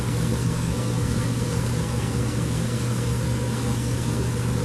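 Steady low hum of room background noise, even throughout with no other events.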